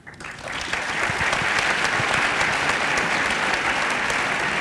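Large audience applauding. The clapping starts right away, builds within about a second to a steady level and holds.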